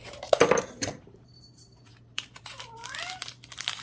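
Crinkling and sharp clicks from handling the slime tub and its packaging during the first second or so. About three seconds in a cat meows once, a high call that dips and rises in pitch.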